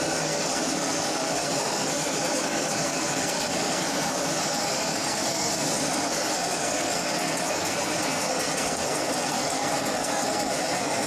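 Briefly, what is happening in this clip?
Antique hot air (Stirling-type) engine fan, a small two-piston motor heated by a gas burner, running steadily with a constant hiss over its mechanical run.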